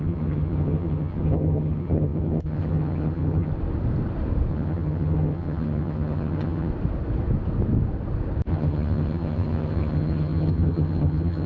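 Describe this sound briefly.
Wind buffeting the camera microphone: a low, rumbling rush that rises and falls in gusts.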